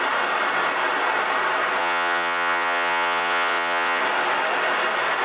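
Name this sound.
gas torch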